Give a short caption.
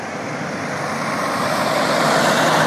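Road traffic on a city street: a steady rumble of passing vehicles.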